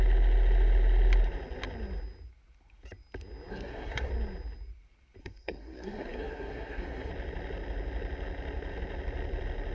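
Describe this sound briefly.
Underwater scooter (diver propulsion vehicle) motor whirring steadily, cutting off and restarting several times with its pitch sweeping at each start.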